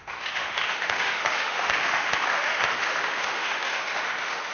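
Audience clapping: a dense round of applause that starts about a quarter second in and begins to ease off near the end.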